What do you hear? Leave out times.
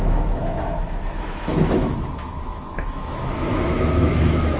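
OTIS Gen2 machine-room-less traction elevator: low rumble of the car riding down.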